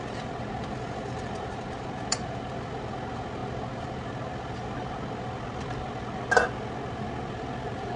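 A steady mechanical hum, with a faint click about two seconds in and a short clatter about six seconds in.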